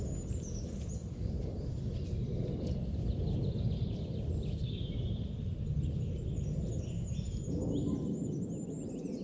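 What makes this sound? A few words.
bird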